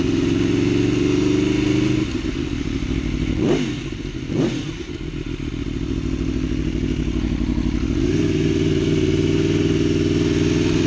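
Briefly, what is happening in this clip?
Aprilia Tuono V4 motorcycle's 65-degree V4 engine running at low speed, its pitch climbing as it pulls and falling away sharply a few times. There are a few short sharp sounds around the pitch drops.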